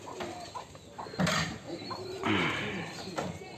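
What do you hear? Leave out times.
Birds calling.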